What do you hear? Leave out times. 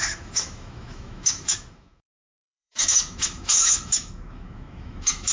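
European hamster squeaking.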